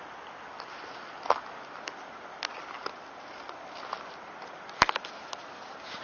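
Steady hiss of the shallow river's flowing water, with scattered sharp clicks and knocks from about a second in, the loudest one a little past halfway.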